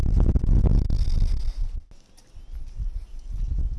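Low, rumbling wind buffeting on the camera's microphone, mixed with handling knocks as the camera is moved. It is loudest for the first two seconds, dips sharply, then picks up again.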